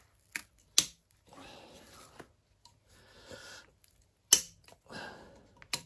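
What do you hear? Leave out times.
Circlip pliers working a large internal retaining circlip into a cast hub-carrier bore: a handful of sharp metallic clicks as the clip flexes and slips against the casing.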